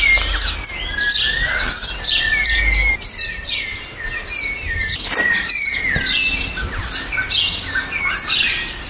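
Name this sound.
bird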